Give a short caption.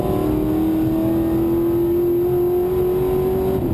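V8 race car engine heard from inside the cabin at racing speed, revving up in long climbs through the gears.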